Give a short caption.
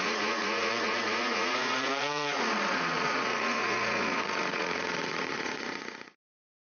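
A small homemade four-stroke rotary-valve model engine running on glow fuel.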